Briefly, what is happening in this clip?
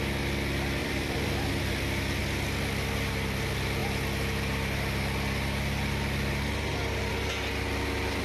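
Two diesel tractors, an Eicher 557 and a Swaraj 855, running hard at high revs under full load in a tug-of-war pull, their rear tyres spinning on the road. The engine note holds steady.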